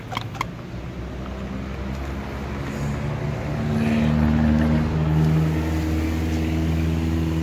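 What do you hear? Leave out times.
Hand pressure garden sprayer being pumped up.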